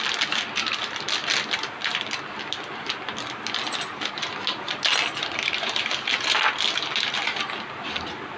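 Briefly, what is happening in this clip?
Scattered light clicks and clatter of metal sewing-machine presser feet being handled and swapped on the machine.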